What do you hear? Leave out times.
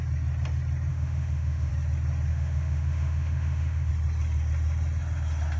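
Lifted Jeep Wrangler's engine running at a low, steady idle as it crawls slowly into a dug-out frame-twister pit.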